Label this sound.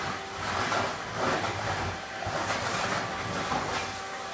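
vacuum cleaner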